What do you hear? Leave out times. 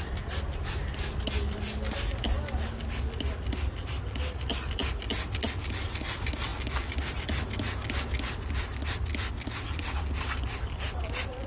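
Hand spray bottle being squeezed over and over, misting cleaner onto the engine bay.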